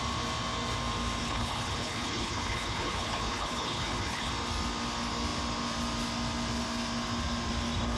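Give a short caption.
Air conditioner running: a steady hum with a higher whining tone over a low rumble.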